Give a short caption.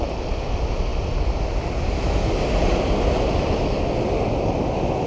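Wind buffeting the microphone, with waves washing against a rocky shoreline.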